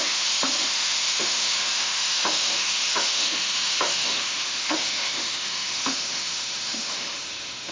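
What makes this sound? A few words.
griddle sizzle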